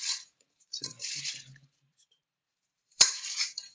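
Plastic-gloved hands rubbing oil into dry maida flour in a steel bowl, making crumbly rustling and squishing sounds in short bursts. A single sharp clink comes about three seconds in.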